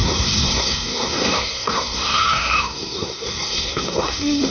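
Fish curry sizzling in a steel kadai as a steel ladle stirs it, with one sharp clink of the ladle against the pan a little under two seconds in.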